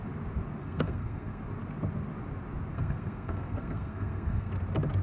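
Computer keyboard keys clicking a few times as a name is typed and deleted: one click about half a second in, a few faint ones in the middle, and a short run near the end. A steady low hum and hiss of background noise runs underneath.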